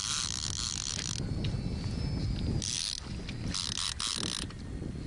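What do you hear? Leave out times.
Wind rumble on the microphone, broken by several bursts of a Penn Squall conventional reel's drag buzzing as a hooked fish pulls line.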